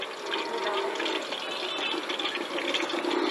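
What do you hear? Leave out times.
Orange-battered eggs deep-frying in a steel pan of hot oil: a steady crackling sizzle.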